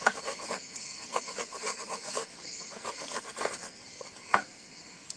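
Tomato halves being scraped across the metal face of a plastic box grater in short, irregular strokes, several a second, with one louder knock about three-quarters of the way through.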